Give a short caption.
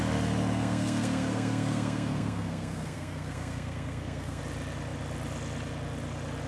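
Piper PA46-350P Malibu Mirage's turbocharged six-cylinder Lycoming piston engine and propeller running at taxi power.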